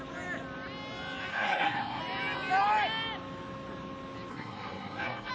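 Young baseball players shouting short, high-pitched calls and chatter from the field and bench, several calls a second or so apart, over a steady hum.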